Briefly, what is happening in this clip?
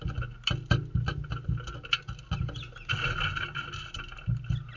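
Galahs feeding right at the microphone: dense tapping, scraping and crunching of beaks on seed and the feeding ledge, with low bumps and rumble as the birds jostle close.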